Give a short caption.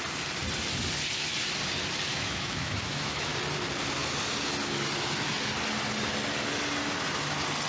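Heavy sudden downpour (a 'guerrilla' cloudburst) falling on a street, a dense steady hiss of rain.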